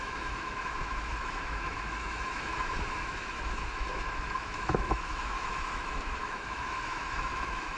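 Rushing whitewater of a river rapid around an inflatable raft, steady throughout, with wind buffeting the microphone.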